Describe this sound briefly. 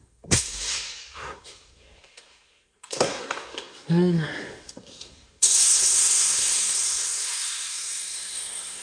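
Compressed air hissing out of a portable 12-volt tire-inflator compressor's hose through its inflator gun.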